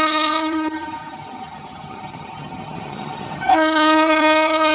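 Indian Railways electric freight locomotive sounding its horn twice: a blast of about a second, then a longer one of about two seconds, with the running noise of the passing train between them.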